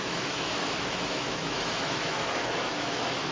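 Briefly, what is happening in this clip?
Steady, even hiss of background noise with no distinct strokes or tones.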